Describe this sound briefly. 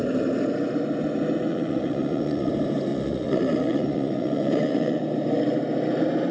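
Remote-controlled scale MAN 8x8 dump truck driving, giving a steady diesel-like engine drone that rises and falls slightly in pitch as it moves.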